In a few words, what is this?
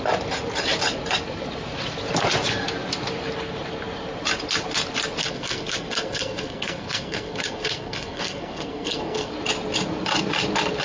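fish scaling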